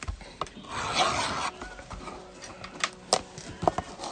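A shrink-wrapped cardboard trading-card blaster box handled by hand: a brief rubbing scrape about a second in, then a few light clicks and taps as it is gripped and turned.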